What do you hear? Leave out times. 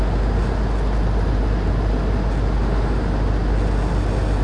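Semi truck cruising at highway speed, heard inside the cab: a steady deep engine drone with tyre and road noise.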